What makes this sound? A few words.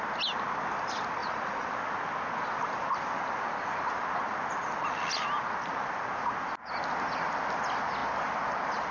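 duck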